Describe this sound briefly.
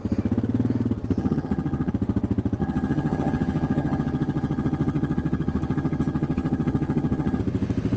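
ATV engines running on a muddy dirt trail: a steady, loud engine drone with rapid firing pulses.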